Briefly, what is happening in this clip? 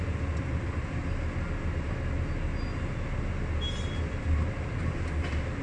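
Inside the cab of a Scania R380 truck on the move: the steady low drone of its inline-six diesel under road and cab noise.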